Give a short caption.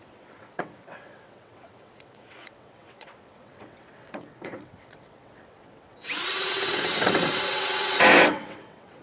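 Cordless drill driving one-inch rubber-washered metal screws into corrugated metal roofing.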